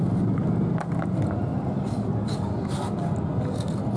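Steady street-traffic rumble, with a sharp knock about a second in and several soft rubbing strokes as hands scrub wet raw meat in a plastic basin; water starts pouring into the basin near the end.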